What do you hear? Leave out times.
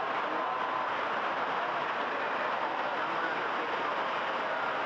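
Steady rushing of an underground stream, an unbroken noise echoing through the cave.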